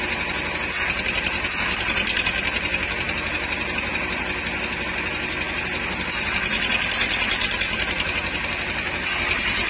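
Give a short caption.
Electric welding arc burning a seized bushing out of a tractor half-frame pivot bore.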